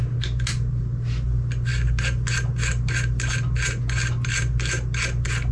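Threaded metal parts of an AR-15 buffer tube assembly being turned down on the receiver: a few light clicks and one sharp click about half a second in, then a regular run of short rasping strokes, roughly three a second.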